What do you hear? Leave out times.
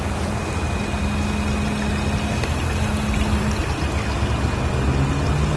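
Water Snake electric trolling motor running on slow speed, pushing a kayak along, with water rushing along the hull.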